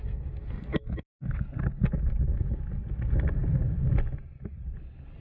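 A trail motorcycle riding over rough, steep ground. Engine rumble mixes with wind buffeting the microphone, and scattered knocks and rattles come from the bike over the terrain. The sound cuts out completely for a moment about a second in.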